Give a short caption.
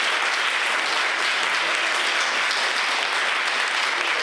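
Audience applauding.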